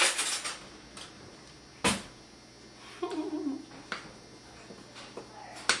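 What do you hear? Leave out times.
A metal spoon stirring a dry oat-flour and butter crumble in a glass bowl.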